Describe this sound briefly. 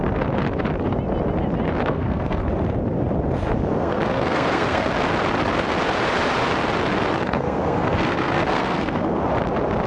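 Wind rushing over the camera microphone during a tandem parachute descent under an open canopy: a loud, steady rush whose hiss swells and eases several times.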